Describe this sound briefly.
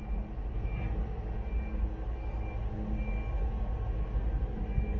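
Aurizon ACD-class diesel locomotives hauling a freight train as they approach.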